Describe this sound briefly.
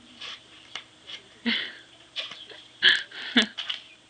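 Kitten rolling and rubbing in catnip on top of a cardboard pizza box, making irregular short scraping and scuffling bursts on the cardboard.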